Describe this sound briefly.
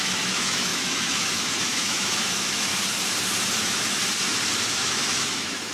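Diesel locomotive sound running steadily.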